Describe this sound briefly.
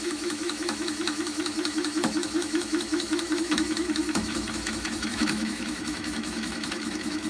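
Milling machine cutter enlarging the opening in a thin metal exhaust escutcheon plate, with a steady, fast, regular pulsing hum.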